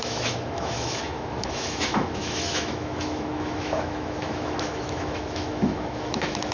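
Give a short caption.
Rustling and scattered light knocks and clicks from papers and a cardboard box being handled.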